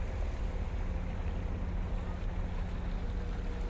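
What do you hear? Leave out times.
A moored sightseeing water bus's engine idling with a steady low hum. Water splashes from a discharge outlet in its hull into the canal.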